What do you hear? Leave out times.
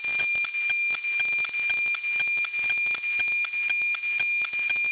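NOAA 19 weather satellite's APT image signal, received on 137.1 MHz and FM-demodulated.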